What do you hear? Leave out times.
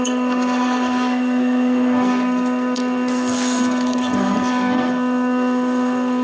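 A steady electrical hum with a stack of overtones above it, running unchanged.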